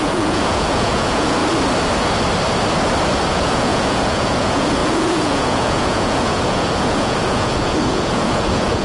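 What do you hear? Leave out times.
Onboard-camera audio from a Skyfun RC foam plane in flight.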